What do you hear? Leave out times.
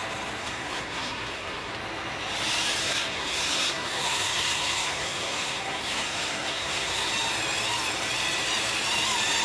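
Electric drive motor and gears of a radio-controlled metal Tonka dump truck whirring steadily as it drives over loose dirt.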